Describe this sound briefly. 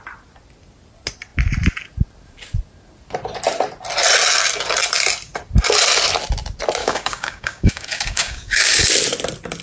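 Hands handling small plastic slime containers.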